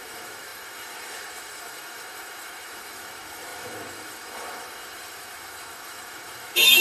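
Steady rain hiss over a residential neighbourhood. Near the end a vehicle horn gives one short, loud toot lasting under a second.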